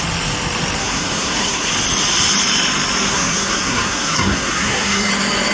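Hydraulic straw baling press running, a steady mechanical noise with a single knock a little past four seconds in and a steady low hum setting in about five seconds in.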